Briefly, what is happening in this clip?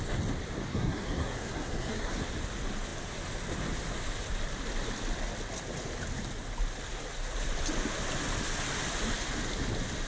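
Sea surf surging and washing among the boulders of a rocky breakwater, with wind rumbling on the microphone.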